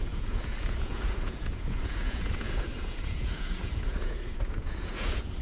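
Wind buffeting the camera microphone over the tyre noise of a mountain bike rolling fast down a dirt trail. A short, louder hiss comes about five seconds in.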